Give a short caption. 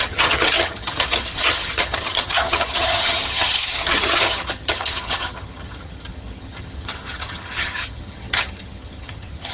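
Clear plastic sheet crinkling and crackling as it is handled and peeled away from paper wet with PVA glue, in irregular bursts with quieter stretches between.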